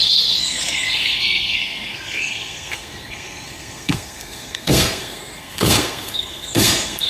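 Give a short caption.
A small axe striking wood in a handful of sharp knocks.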